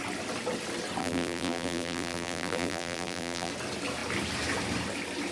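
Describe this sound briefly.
Water running steadily into a bathtub from the tap, with Muscovy ducklings peeping faintly.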